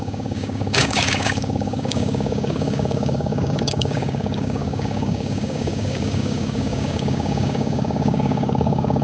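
A small boat's engine running steadily, with one sharp knock about a second in and a couple of faint clicks after it.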